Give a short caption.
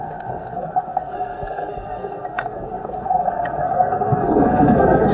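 Scuba diver breathing through a regulator, recorded underwater.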